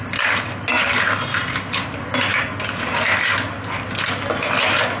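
A spoon stirring crab pieces in masala in a cooking pot, scraping and clinking against the pot and shells in uneven strokes about twice a second.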